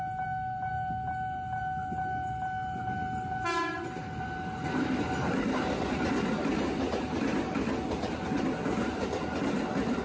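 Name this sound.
train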